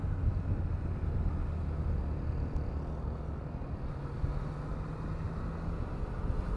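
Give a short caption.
Yamaha MT-09 three-cylinder engine running at low speed in slow traffic, its note rising and falling as the throttle is worked, over a steady hiss of traffic noise.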